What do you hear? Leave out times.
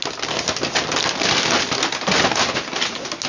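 Paper and clear plastic packaging rustling and crinkling as it is handled, a continuous irregular crackle with sharper crinkles throughout.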